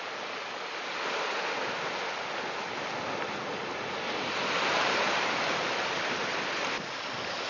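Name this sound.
sea waves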